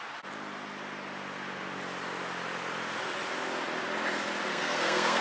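Road traffic approaching: car and van engines humming under tyre noise, growing steadily louder as the vehicles come closer.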